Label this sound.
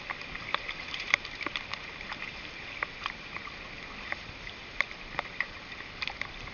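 hail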